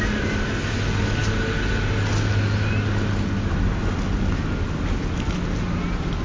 Binckhorst, Laak, The Netherlands - Thursday harbour ambience
A work day in the harbour: traffic, machine at work, a kindergarten, birds..
Binaural recording (dpa4060 into fostex FR2-LE).
Binckhorst Mapping Project.